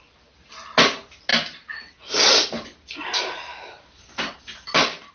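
Table eating sounds: sharp clicks of metal spoons against bowls, several times, with a loud breath-like hiss about two seconds in and a softer one a second later.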